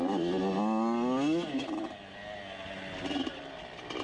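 Two-stroke off-road engine revving: the pitch climbs for about a second and a half, drops off, runs lower for a couple of seconds, then climbs again near the end.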